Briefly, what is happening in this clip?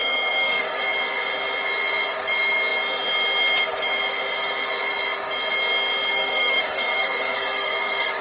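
CNC router spindle running with a steady high whine while its tapered bit mills a wood block.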